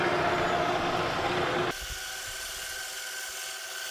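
Takisawa 14x40 metal lathe running with a 3D-printed plastic change gear spinning in its chuck while a tailstock drill bit bores out the gear's undersized centre hole. About two seconds in the sound drops abruptly to a quieter, steadier running.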